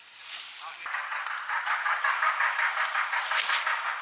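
Pitching wedge striking a golf ball once, a single sharp click about three and a half seconds in, over a steady background chatter.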